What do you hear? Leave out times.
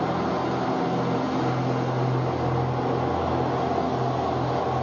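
JR East GV-E400 diesel-electric railcar running along a station platform.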